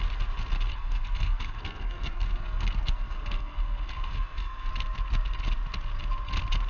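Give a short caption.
Motorcycle riding noise picked up by a helmet-top GoPro in its protective case: wind rushing over the camera with the bike's engine underneath.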